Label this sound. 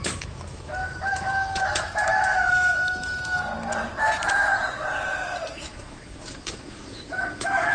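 rooster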